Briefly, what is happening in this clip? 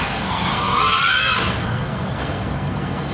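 TANQ S 3.5-inch micro FPV quadcopter's motors and props whining in flight.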